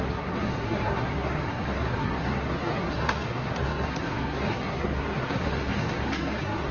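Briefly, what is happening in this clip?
Engine running steadily: a low, evenly pulsing drone with a faint steady whine above it and a few light ticks.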